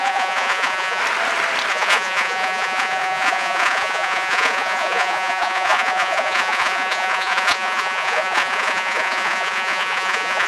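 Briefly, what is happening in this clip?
Audience clapping steadily as an ovation, with a few voices calling out over the applause.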